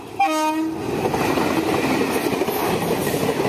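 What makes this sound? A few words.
train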